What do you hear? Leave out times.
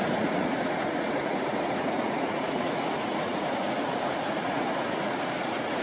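Pacific Ocean surf washing onto a beach: a steady rush of breaking waves that swells and eases.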